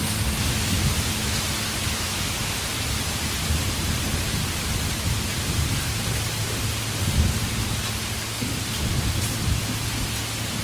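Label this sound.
rumble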